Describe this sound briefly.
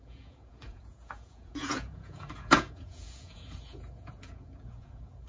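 Light knocks and rubbing as a laptop and other things are moved about and set down on a desk.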